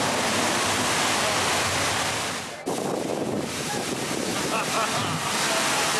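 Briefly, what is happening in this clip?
Steady rush of water around a ride boat in a dark indoor flume, with indistinct voices.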